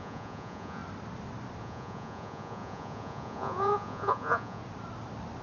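Canada geese honking: a quick run of about three short honks a little past halfway, over a steady low background hiss.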